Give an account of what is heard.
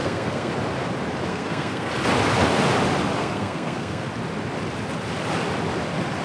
Soundscapes > Nature
Ambiance Ocean Ponta do Arnel Loop Stereo 01
Ocean - Close/Medium Recording - Loop Recorded at Ponta do Arnel, Sao Miguel. Gear: Sony PCM D100.
ambience, azores, coast, coastal, environmental, fieldrecording, foam, lighthouse, loop, marine, natural, nature, ocean, pontadoarnel, portugal, relaxation, saomiguel, sea, seaside, shoreline, soundscape, stereo, surf, water, waves, wind